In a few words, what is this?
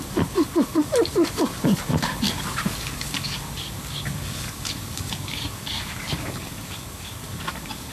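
dog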